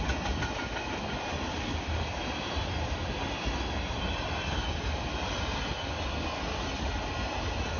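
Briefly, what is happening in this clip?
CP Rail freight train of covered hopper cars rolling past: a steady noise of steel wheels on the rails.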